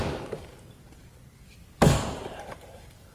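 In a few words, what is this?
impact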